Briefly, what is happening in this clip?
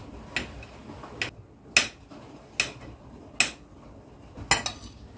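A metal spoon and a knife clinking and scraping on a ceramic bowl and plate.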